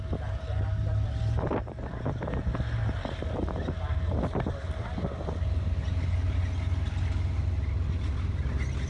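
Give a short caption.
Low, steady engine rumble from a tank driving toward the crowd.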